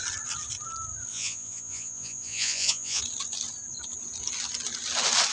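Outdoor ambience: a steady high-pitched insect drone with a few faint bird chirps early on, and soft rustling of dry grass and vines being handled, a little louder about five seconds in.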